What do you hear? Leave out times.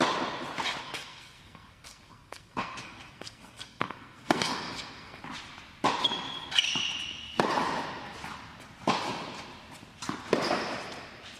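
Tennis rally.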